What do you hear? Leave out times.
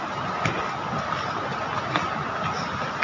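Footsteps climbing a dirt path strewn with dry bamboo leaves.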